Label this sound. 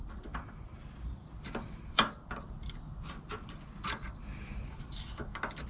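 hiss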